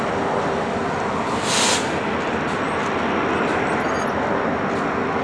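Steady motor-vehicle noise: an even rumble with a faint steady hum, and a brief whoosh about one and a half seconds in.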